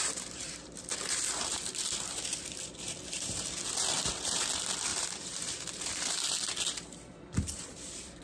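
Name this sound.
plastic film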